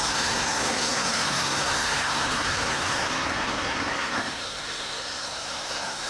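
LEGO Power Functions train motors running with both motors at full speed, driving a LEGO train along plastic track. A steady running noise that eases off a little about four and a half seconds in.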